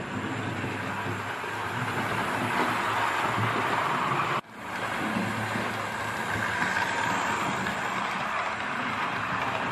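OO gauge model trains running on the layout's track: a steady whir and rumble of the locomotive motor and wheels on the rails. The sound breaks off abruptly about four and a half seconds in and starts again straight after.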